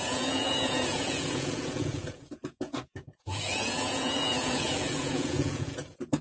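Electric sewing machine stitching, in two steady runs of about two and a half seconds each with a short pause between, as a dart is double-stitched so the seam won't come apart. A few sharp clicks near the end.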